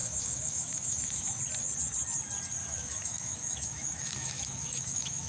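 Steady high-pitched insect trill over a faint low rumble, with scattered light ticks and rustles from rice plants being brushed.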